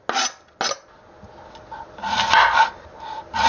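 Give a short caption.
Kitchen knife cutting carrot and ham on a cutting board.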